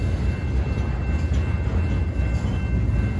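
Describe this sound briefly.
Freight train's loaded gondolas and flatcars rolling steadily past, their wheels rumbling over the rails, with a constant high-pitched ringing held above the rumble.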